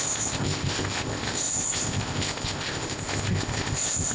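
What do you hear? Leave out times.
Zwartbles sheep eating rolled barley from a trough, a faint irregular run of small crunches and clicks as they chew.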